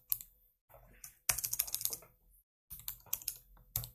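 Typing on a computer keyboard: a quick run of keystrokes with a short pause a little before the end.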